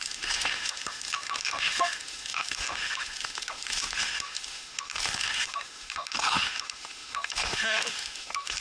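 Mountain bike rattling and clicking over a rough sandy dirt track while towed by two sled dogs, with tyre crunch and hiss and irregular sharp knocks from the frame and handlebar. A short wavering high-pitched sound comes in twice in the second half.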